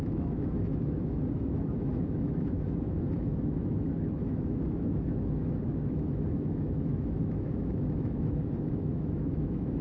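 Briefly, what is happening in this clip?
Airbus A320 cabin noise in flight, heard from a window seat beside the wing: a steady drone of the engines and rushing airflow with a few low hums, unchanging throughout.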